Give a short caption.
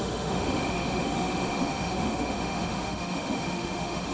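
N700 series Shinkansen train approaching on curved track into the station.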